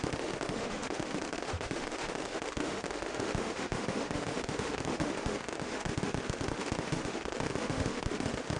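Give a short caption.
Strings of firecrackers going off in a dense, unbroken crackle of rapid bangs, with no let-up.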